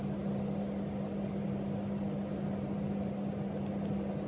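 Steady low background hum with one constant tone, and a few faint crinkles of a plastic piping bag being squeezed as whipped cream is piped.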